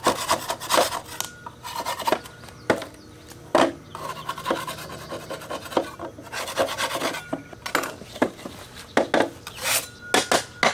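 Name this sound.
air blow gun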